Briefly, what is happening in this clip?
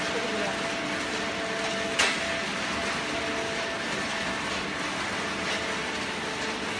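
Automatic horizontal cardboard baler running.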